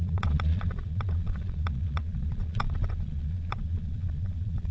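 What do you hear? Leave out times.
Car driving fast on a dirt road, heard from inside the cabin: a loud, steady low rumble of tyres and suspension on the gravel, with frequent knocks and rattles.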